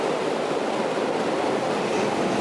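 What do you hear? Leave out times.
Slumber Quiet Casablanca Four Seasons ceiling fan running at full speed: a steady rush of air from the spinning blades.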